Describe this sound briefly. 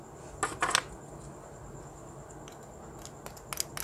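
Sharp little plastic clicks and taps from small glitter pots being handled and opened.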